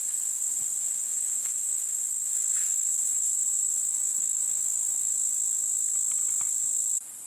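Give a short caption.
A steady, high-pitched drone of forest insects, with scattered light clicks and rustles.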